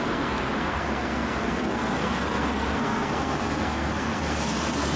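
Steady city street traffic noise, with a brighter hiss swelling briefly near the end.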